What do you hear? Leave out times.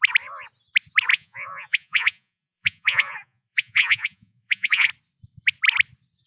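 Male common quail calling.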